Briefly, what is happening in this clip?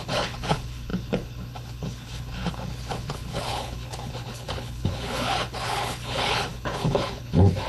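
Fingers rubbing and pressing along a strip of adhesive tape on a wooden tabletop in repeated short strokes, smoothing the layers so they stick together.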